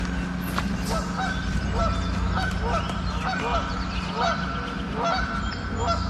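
Geese honking, a steady string of short calls a few times a second, with faint high bird chirps above them.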